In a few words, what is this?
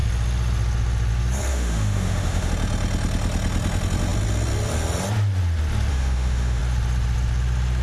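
car engine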